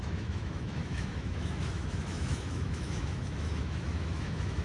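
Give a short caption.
Loaded gondola cars of a Norfolk Southern slab steel freight train rolling past.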